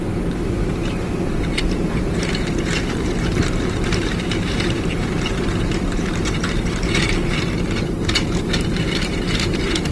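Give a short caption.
Plastic clicking and clattering from a hand-cranked 3D-printed two-legged walking mechanism as its linkages and legs are worked.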